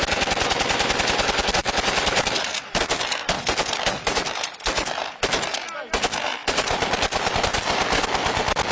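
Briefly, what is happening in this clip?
Heavy gunfire.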